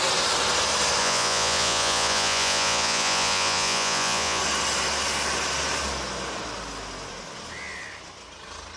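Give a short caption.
YTO EF 804 tractor's diesel engine running with the throttle held at about 2000 rpm while the tractor drives in reverse first high gear.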